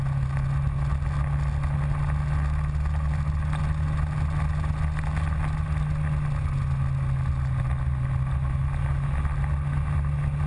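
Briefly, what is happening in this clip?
Polaris Ranger side-by-side UTV engine running steadily while driving along a dirt trail, a constant low drone whose pitch dips and rises slightly a few times.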